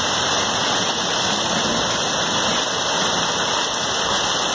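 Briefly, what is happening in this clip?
Heavy downpour of rain mixed with dime-size hail, a steady dense hiss of drops and hailstones falling without a break.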